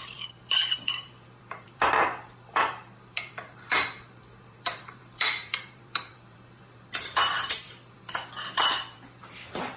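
A metal spoon clinking and scraping against a glass bowl and ceramic baking dishes as meat sauce is spooned out, a dozen or so sharp, irregular clinks that stop about nine and a half seconds in.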